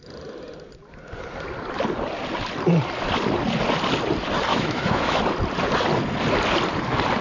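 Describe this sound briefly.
Water splashing and sloshing close to the microphone, mixed with wind noise on the mic.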